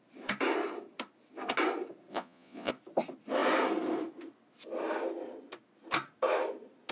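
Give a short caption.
Small magnetic balls being pressed, rubbed and scraped by hand into a packed layer: a string of short rasping rubs and clicks with silent gaps between them.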